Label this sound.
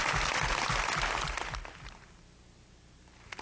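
audience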